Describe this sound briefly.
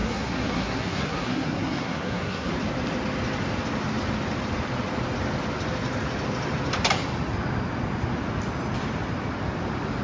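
Steady background rumble with a few short, sharp clicks, about four in all.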